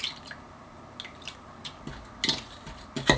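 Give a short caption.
A spoon clinking and scraping against a glass bowl while a thick seasoning of garlic, sugar, chili powder and soy sauce is stirred.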